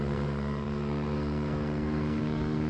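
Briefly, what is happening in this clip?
Single-cylinder pit bike engine under hard throttle, the revs climbing and dropping sharply at each of several upshifts.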